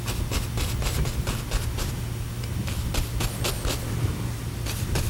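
A paint brush laden with oil paint stroking and dabbing on a canvas: an irregular run of short, scratchy strokes, over a steady low hum.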